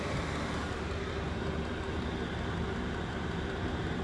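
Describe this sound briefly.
Chinese-style diesel air heater running.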